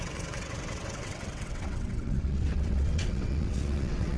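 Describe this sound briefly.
KAI diesel-electric locomotive running as it pulls past at low speed.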